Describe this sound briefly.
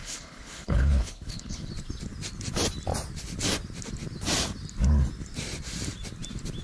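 Wild boar grunting.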